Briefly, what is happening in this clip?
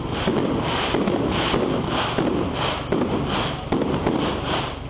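Fireworks display going off in a loud, continuous barrage.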